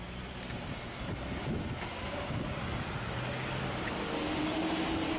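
An LIRR M7 electric commuter train approaching on the second track, a steady rumble that grows slowly louder, with a faint hum coming in near the end. Wind is on the microphone.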